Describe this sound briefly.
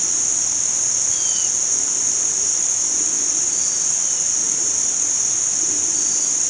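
Steady, high-pitched insect trill of crickets in the woods.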